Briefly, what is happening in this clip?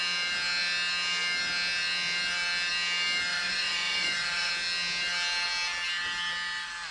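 Handheld hair dryer running steadily with a high motor whine as it blows the wet acrylic paint and cell activator outward.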